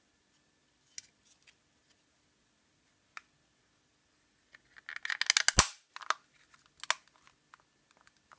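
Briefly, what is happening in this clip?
Translucent plastic case of an AVR ISP mkII programmer being pressed and snapped shut by hand: a few light clicks.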